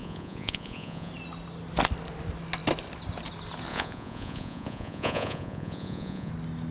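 Pellet catapult being fired: a few sharp snaps of the elastic and pouch, the loudest about one and a half seconds in, over birdsong and a steady low hum.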